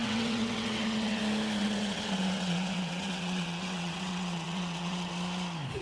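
Dodge Ram Cummins turbo-diesel pickup pulling a sled at full throttle: the engine holds a high, steady drone with turbo and exhaust hiss, sags slightly about two seconds in as the sled bogs it down, then the revs fall away sharply near the end as the throttle is lifted at the end of the pull.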